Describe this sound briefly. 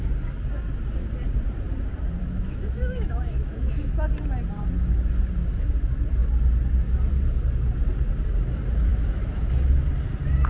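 Street ambience: a steady low rumble of traffic.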